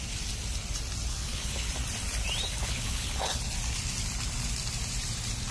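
Small waterfall and fountain splashing steadily into a pond, with a bird giving a short rising chirp three times, about every three seconds.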